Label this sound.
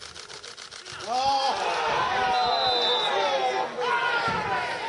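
voices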